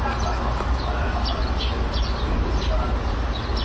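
Outdoor garden ambience: small birds chirping in short, quick falling notes over a faint low rumble.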